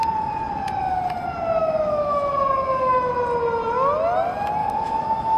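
Ambulance siren holding a steady high tone, then sliding slowly down in pitch for about four seconds and climbing quickly back up to the same steady tone.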